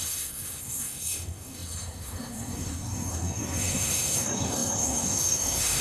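Slow-moving coal train of steel hopper cars rolling past, its wheels squealing high and steadily on the rails. From about three and a half seconds in, the low hum of a Union Pacific diesel locomotive's engine grows louder as it passes close by.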